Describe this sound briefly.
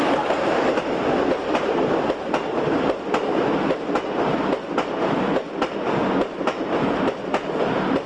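Catalan Talgo train rolling past at low speed, its wheels clicking over rail joints in a long run of clicks.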